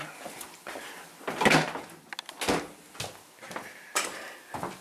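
Handling noises from a heavy vacuum-packed slab of sirloin beef being taken out of a fridge and set down on a wooden chopping board: several separate knocks and clatters, the loudest about one and a half seconds in.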